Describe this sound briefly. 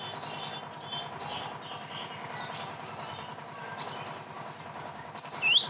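Cinereous tit (gelatik batu) singing: three bursts of quick, repeated whistled notes, each note dropping sharply in pitch, with scattered short chirps between them. A faint steady hum runs underneath.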